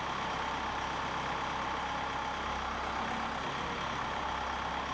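Massey Ferguson 1760M compact tractor's diesel engine running steadily while its front loader is operated.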